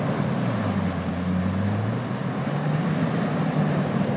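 Land Rover Defender's engine pulling hard through deep muddy water, its note rising and falling, over a loud, steady rush of churning, splashing mud and water from the spinning tyres.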